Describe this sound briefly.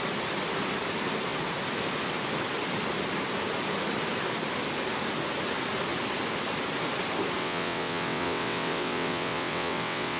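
Rocky mountain stream rushing and cascading over boulders.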